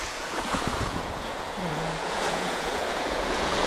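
Small waves breaking and washing up the sand close by, in a steady wash, with wind rumbling on the microphone.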